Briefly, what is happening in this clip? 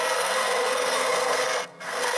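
Wood lathe hollowing a spinning wooden goblet blank with a gouge.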